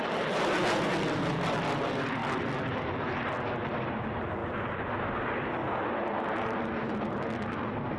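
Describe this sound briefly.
Belgian Air Force F-16 Fighting Falcon's single F100 jet engine running loud and steady in display flight.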